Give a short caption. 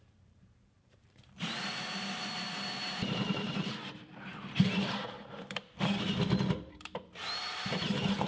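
Cordless drill boring a pilot hole into the Jeep's steel underbody.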